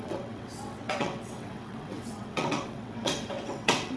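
Stovetop being wiped down with a rag: a few short rubbing and knocking sounds spaced about a second apart, the sharpest near the end, over a steady low hum.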